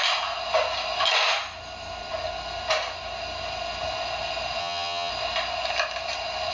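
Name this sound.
baby walker toy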